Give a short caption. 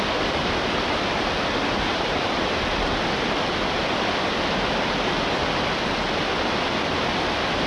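Small waterfall cascading over rocks into a stream: a steady, even rush of falling water.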